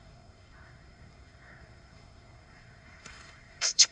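A black francolin calling: after a quiet stretch, one softer note and then two short, loud notes in quick succession near the end, the opening of its call.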